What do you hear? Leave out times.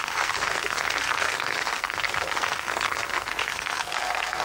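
Audience applauding, dense steady clapping, with a few faint voices over it.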